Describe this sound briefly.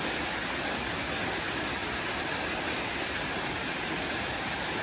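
Water rushing steadily through the sluices in the lock gates as the lock chamber fills, the churning inflow that lifts a boat in a canal lock.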